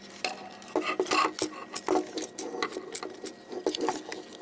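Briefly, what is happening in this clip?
Hard plastic parts of a Transformers Voyager Lugnut figure clicking and clacking as it is twisted, folded and snapped into place during transformation.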